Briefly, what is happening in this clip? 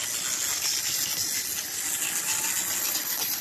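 Small HO-scale model switcher locomotive running backwards along the track.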